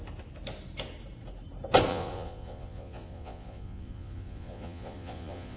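Scattered light metallic clicks and one sharp clank about one and a half seconds in, ringing briefly, as tools and small metal parts are handled during motorcycle repair work.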